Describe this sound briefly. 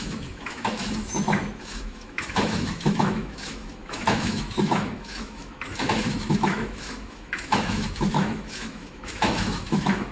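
Richpeace surgical mask production line running.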